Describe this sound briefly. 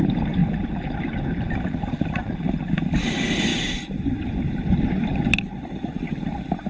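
Scuba diver breathing through a regulator.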